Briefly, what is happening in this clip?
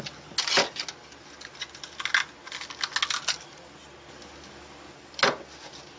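Knife cutting vegetables on a cutting board.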